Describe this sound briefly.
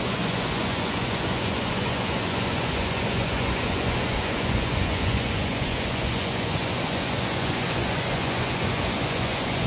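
Tangle Falls cascading over rock.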